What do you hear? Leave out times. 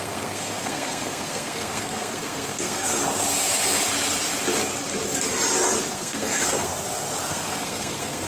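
Grated carrot halwa sizzling in ghee in a wok, stirred and scraped with a metal spatula.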